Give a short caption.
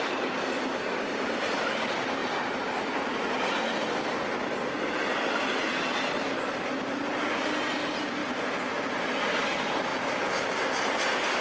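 Double-stack intermodal container train rolling past close by: the steady rolling rumble and clatter of freight-car wheels on the rails.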